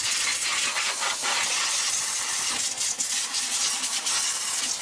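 Compressed-air blow gun hissing as it blows dirt off a lawnmower engine, a steady hiss that wavers as the nozzle is moved about.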